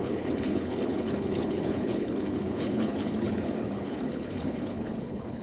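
Stephan UMSK 24 cutter-mixer running, its motor and blades churning surimi fish paste in the steel bowl. The sound is a loud, steady mechanical churn that fades away near the end as the machine runs down.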